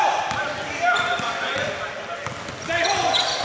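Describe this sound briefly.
Basketball shoes squeaking in short, repeated chirps on a hardwood gym floor, with a basketball being dribbled and players' voices echoing in a large hall.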